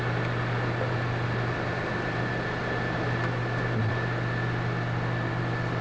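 Coleman rooftop RV air conditioner running with only its fan: a steady hum and whoosh with a faint high whine. The compressor is not kicking on, which the tech takes as a sign of a bad control board or capacitor.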